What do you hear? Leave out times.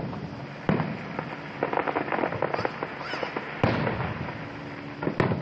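Fireworks display.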